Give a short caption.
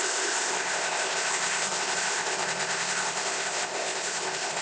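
Outboard motor running steadily at high speed as a boat travels across open sea, mixed with the rush of wind and churning wake water.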